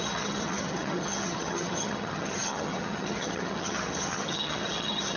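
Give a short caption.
Long metal spatula stirring and scraping fish and spice masala around a hot black wok, with the masala sizzling as it fries.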